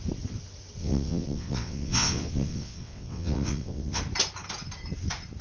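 Steel tongs and a tandoor-heated clay cup clinking against a steel bowl of chai, several sharp clinks over a low, uneven spluttering as the tea steams against the hot clay.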